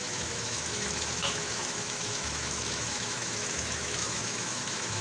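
Ground spices and cumin paste frying in hot oil with chopped tomato, a steady sizzle, with one light tap about one and a half seconds in.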